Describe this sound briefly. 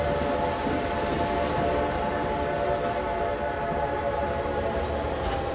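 Passenger cars rolling past with steady wheel-on-rail rumble, while the locomotive ahead sounds two long multi-note chords.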